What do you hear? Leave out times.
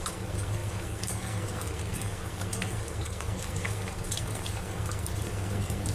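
Wet squelching and dripping as a gloved hand squeezes and mixes raw chicken pieces in an egg-and-soy-sauce marinade in a stainless steel bowl, heard as scattered short squishes.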